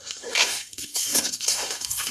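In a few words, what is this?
dog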